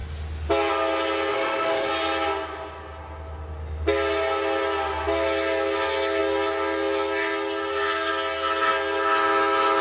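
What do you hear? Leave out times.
CSX diesel freight locomotive's multi-note air horn sounding a series of blasts for a grade crossing.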